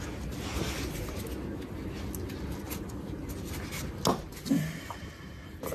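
A spark plug wire boot being pushed onto a spark plug, with one sharp click about four seconds in as it seats, a brief duller sound right after, and light handling rustle around it.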